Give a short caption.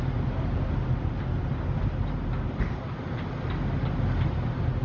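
Steady low rumble of a ferry's engines with a hiss of wind and water over it.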